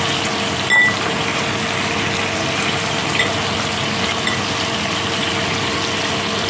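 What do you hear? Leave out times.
Chicken thighs and melting butter sizzling steadily in a frying pan, with a steady hum underneath.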